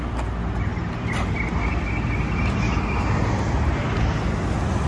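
Motorcycle engine running steadily with a low rumble.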